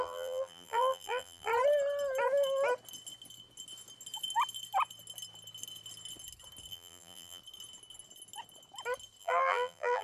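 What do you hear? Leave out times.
A pack of beagles baying on a rabbit's scent line.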